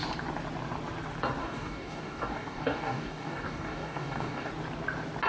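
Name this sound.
boiling pot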